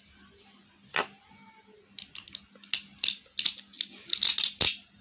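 Hard plastic and metal parts of a Beyblade Burst top (Victory Valkyrie) clicking and snapping together as it is assembled by hand: scattered sharp clicks that come thicker about three and a half seconds in, with the loudest one near the end.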